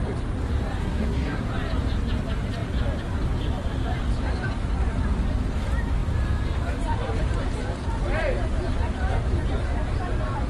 soundmap: cologne/ nrw
altstadt, rheinufer, internationale touristen und schulklassen an der anlegestelle der K/D Schiffahrtslinie
project: social ambiences/ listen to the people - in & outdoor nearfield recording
altstadt, rheinufer, schiffsanlegestelle, 25 May 2008, 15:29